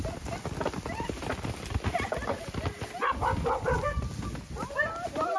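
Indistinct voices over rustling and light knocks as the branches of a plum tree are shaken and plums drop onto a plastic tarp held beneath it.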